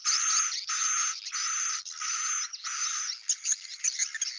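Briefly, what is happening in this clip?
Swiftlet colony lure call: a dense mass of swiftlet chirps and twitters.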